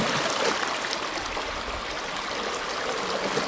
Minnehaha Avenue, Takapuna, Auckland, New Zealand - thorne bay lake outlet
One stream of the outflow of Lake Pupuke